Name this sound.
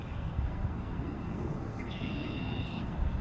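animal call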